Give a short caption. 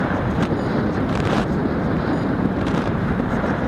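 Electric motor of a Bixler FPV model plane whining steadily.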